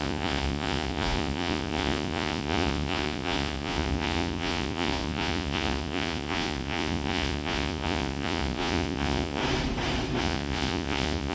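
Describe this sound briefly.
A 1973 Crown Metal Products narrow-gauge, propane-fired 4-4-0 steam locomotive chuffing as it pulls away.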